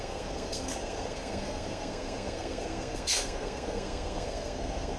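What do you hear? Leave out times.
Steady rushing hum of running aquarium equipment, the water pump and filter.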